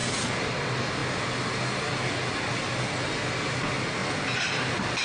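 Aerosol can sprayed in short hissing bursts into a charcoal grill's flames to flare them and sear a skewered fish belly: one burst just after the start and two more near the end, over a steady kitchen roar with a low hum.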